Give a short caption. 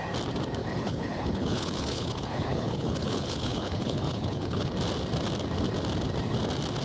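Chennai EMU suburban electric train running along the line, heard from its open doorway: a steady rumble of wheels on the rails with rushing air.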